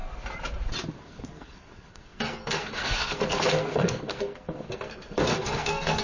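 Thin stainless-steel plates of a FENNEK folding BBQ grill clinking, scraping and rattling as they are handled and slotted together, with a sharp click about half a second in.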